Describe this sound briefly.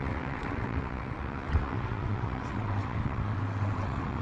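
Street traffic ambience.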